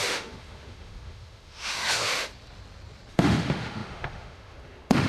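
Funke Bombenrakete fireworks rockets (category F3) being fired one after another: three hissing whooshes of rockets, and two sharp bangs of their bursts, about three seconds in and near the end.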